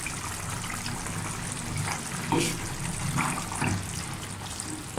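A spatula moving through chicken and broth in a pressure cooker pot, liquid sloshing, with a few short knocks and scrapes against the pot over a steady hiss.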